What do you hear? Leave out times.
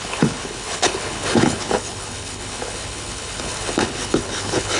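Scattered light knocks and clicks of objects being handled in a small room, irregular.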